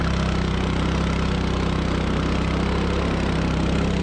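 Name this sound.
small engine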